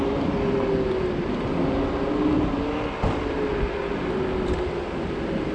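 Wind rushing over a body-mounted microphone and road rumble while riding a Zero 10X electric scooter, with a steady hum that drifts slightly in pitch.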